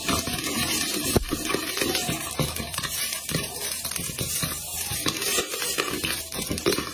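Popcorn popping in a covered wok: irregular sharp pops, several a second. Beneath them the glass lid scrapes and rattles on the pan as it is moved to shake the corn.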